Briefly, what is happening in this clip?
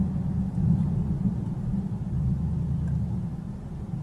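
Low, steady road and engine rumble of a car driving at highway speed, heard from inside the cabin through a dashcam.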